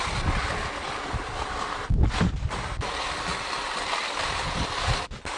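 Cordless electric hedge trimmer running, its reciprocating blades cutting through a leafy shrub, a steady buzz and rattle with low gusts of wind on the microphone.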